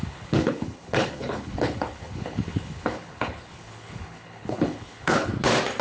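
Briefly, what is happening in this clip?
Scattered clicks and knocks of a fan motor's metal end bracket and parts being handled and set down on a workbench.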